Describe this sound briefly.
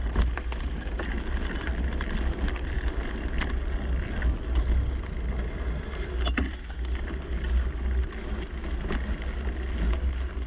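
Mountain bike riding along a dirt singletrack.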